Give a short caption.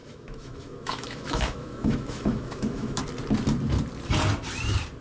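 Hand-tool work on rotted floor framing: irregular knocks, clacks and scraping of tools against wood and debris, with a low steady hum underneath.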